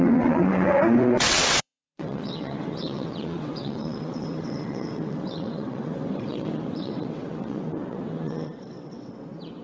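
Birds chirping faintly in short high calls over a steady outdoor hiss. At the start, people's voices, cut off about one and a half seconds in by a brief loud burst of noise.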